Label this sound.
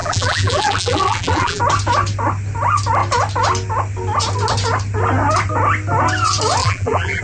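guinea pig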